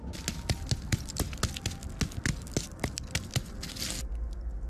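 Wood campfire crackling, with sharp pops several times a second over a light hiss, which cut off suddenly near the end and leave a low steady rumble.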